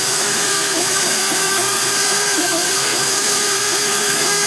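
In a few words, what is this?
machinery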